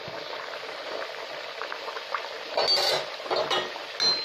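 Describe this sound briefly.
Kachoris deep-frying in hot oil in a kadhai.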